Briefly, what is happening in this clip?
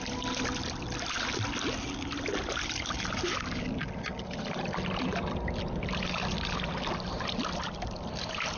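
Splashing and sloshing in shallow water as a released channel catfish thrashes and swims off, with scattered knocks and rustles of handling.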